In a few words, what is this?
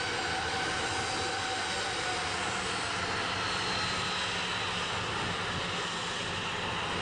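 jet engine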